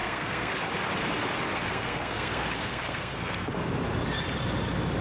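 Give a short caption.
Demolition excavator's hydraulic shear tearing down a steel-framed glass roof: metal grinding and screeching, with glass breaking and debris crashing over the excavator's engine.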